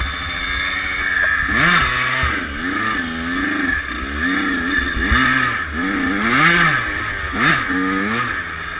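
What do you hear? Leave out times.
Kawasaki KX100 two-stroke single-cylinder dirt bike engine revving hard and backing off again and again, its pitch rising and falling many times as the rider accelerates, shifts and slows through the trail.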